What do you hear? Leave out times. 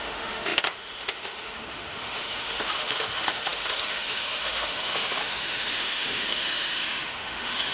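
Radio-controlled model construction machines working.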